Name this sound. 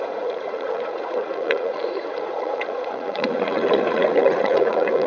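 underwater ambience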